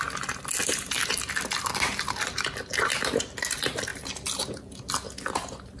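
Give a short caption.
A pit bull chewing and crunching raw duck bill with its back teeth: irregular wet crunches and cracks of bone and cartilage.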